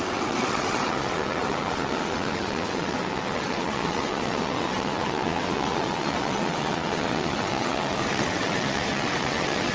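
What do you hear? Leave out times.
A rocky river rushing over boulders, heard as a steady, even rush of water.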